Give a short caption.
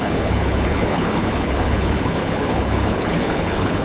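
A small forest songbird calling.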